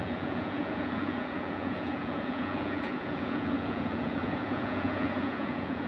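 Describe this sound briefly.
Diesel engine of a Plasser India track maintenance machine running steadily at close range, a continuous loud mechanical drone.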